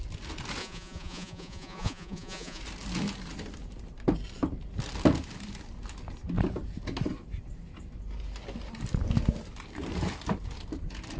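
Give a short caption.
Packaging crinkling and tearing as it is handled, with irregular rustles and crackles, as a parcel is opened.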